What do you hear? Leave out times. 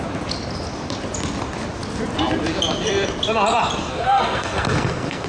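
Seven-a-side football on a hard court.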